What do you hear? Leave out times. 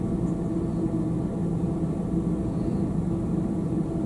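Steady low mechanical hum, like a motor or idling engine.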